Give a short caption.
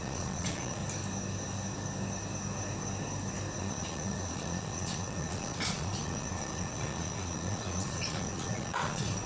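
A steady high-pitched whine and a low hum in the background, broken by a few short clicks and knocks of eating by hand from a metal bowl.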